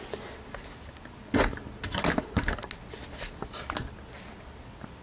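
Scattered faint rustles and clicks as a thin metal cutting die, paper and a small strip of tape are handled and pressed down.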